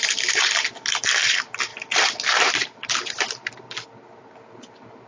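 Foil wrapper of a 2011-12 Upper Deck SPx hockey card pack being torn open and crinkled by hand: a string of irregular crackling rustles that stops about three and a half seconds in.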